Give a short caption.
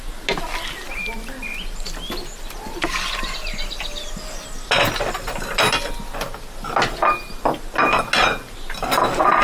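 Tableware being handled while food is served.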